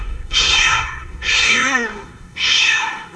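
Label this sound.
cat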